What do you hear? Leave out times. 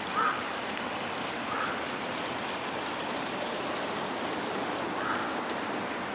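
Steady rush of a shallow stream running over stones, with a few brief faint chirps over it.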